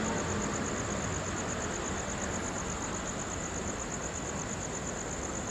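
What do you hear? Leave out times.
Crickets trilling steadily in one high, even band over a low background hum.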